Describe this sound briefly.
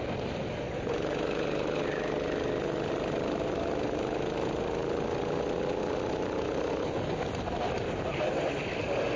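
Go-kart engine heard from the driver's seat on track, its pitch rising again and again as the kart accelerates and dropping as the driver lifts for corners, over a steady hiss.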